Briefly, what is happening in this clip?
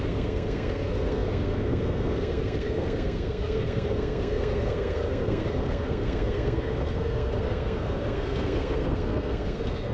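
Suzuki V-Strom 650 XT's 645 cc V-twin engine running steadily at trail-riding pace, with heavy wind rumble from riding.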